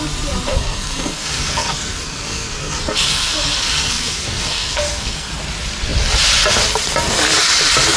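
Chicken pieces sizzling as they are stir-fried in hot oil with soy sauce and cooking wine, with occasional clicks of the spatula against the pan. The sizzling grows louder about five and a half seconds in.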